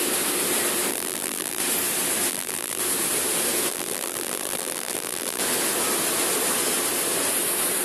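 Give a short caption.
Steady, unbroken mechanical din of seed-processing plant machinery running, with a constant hum under it.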